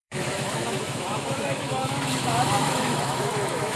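A motorcycle engine running steadily at low revs, with people talking over it.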